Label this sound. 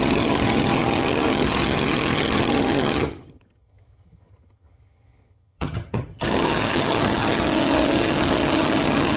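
power tool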